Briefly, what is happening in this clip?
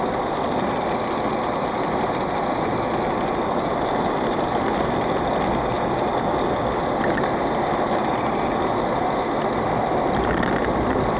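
Steady road and engine noise of a car cruising on a highway, heard from inside the cabin through a dashcam microphone.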